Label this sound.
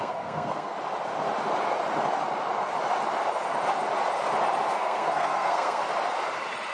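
train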